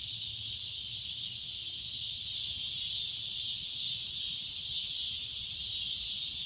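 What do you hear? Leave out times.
Cicadas droning: a loud, shrill, steady buzz that holds without a break.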